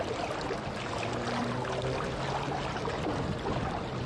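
Steady outdoor background noise with a faint low hum and a few small ticks.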